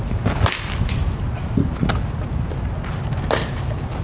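Baseball bat striking a ball off a batting tee: a sharp crack about half a second in, then a few fainter knocks. Another sharp click comes near the end.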